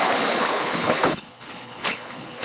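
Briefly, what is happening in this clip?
Industrial machinery running: a steady mechanical whirr with knocks and clanks, changing abruptly several times as different machines follow one another.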